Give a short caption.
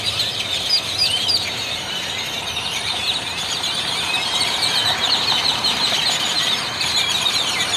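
Dense, unbroken chorus of chattering, whistling calls from a large flock of tordos (blackbirds) gathering in a tree to roost for the night.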